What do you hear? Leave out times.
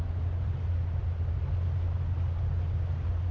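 Pontoon boat's motor running steadily at cruising speed, a constant low hum with the hiss of water and air moving past the hull.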